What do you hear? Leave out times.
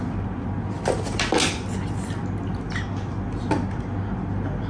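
Unboxing handling noise: a few sharp clicks and knocks from small plastic camera accessories being handled and set on the table, with a stretch of fabric rustling from a pleated cloth pouch. A steady low hum runs underneath.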